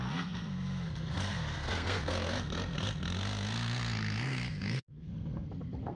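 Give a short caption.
Sport quad (ATV) engine revving hard on a motocross track, its pitch repeatedly rising and falling with throttle and gear changes.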